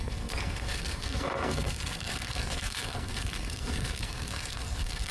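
Crinkling and rustling of packaging and small repair parts being handled, in a series of short strokes with a louder one about one and a half seconds in. A steady low rumble of wind on the microphone runs underneath.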